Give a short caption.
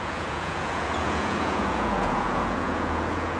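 Street traffic noise.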